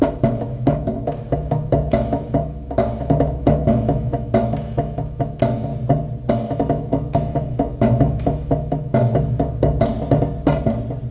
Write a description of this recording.
The recording was performed at a monastery built at the end of the majestic agiofarago gorge. Inside there is a huge door made out of steel, kind of like a prison cell door, that makes a tremendous sound. I used it as a percussive instrument to make this recording. The recorder was placed on the door.